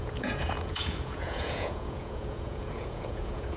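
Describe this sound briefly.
Close-miked eating sounds.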